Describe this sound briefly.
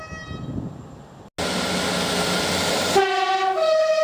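A run of separate short recordings of British trains sounding their horns as they pass, with the noise of trains running on the rails between the blasts.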